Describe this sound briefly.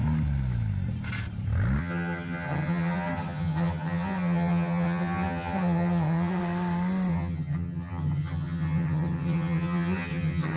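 Homemade race tractor's engine running hard and revving up and down as it drives the course.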